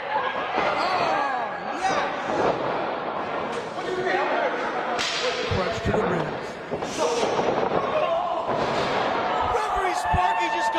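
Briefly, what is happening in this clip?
Scattered shouts and chatter from a small crowd of spectators, broken by several sharp smacks of wrestlers' bodies hitting the ring mat.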